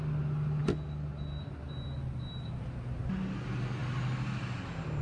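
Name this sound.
car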